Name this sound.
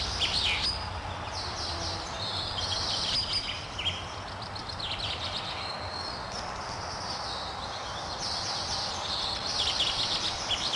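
birds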